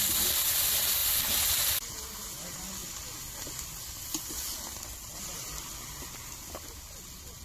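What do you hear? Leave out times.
Boyal fish pieces sizzling loudly as they fry in hot oil in a wok.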